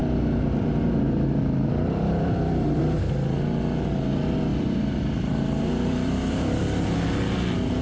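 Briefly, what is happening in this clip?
A quad bike (ATV) engine under way as it is ridden, the revs rising and falling with the throttle.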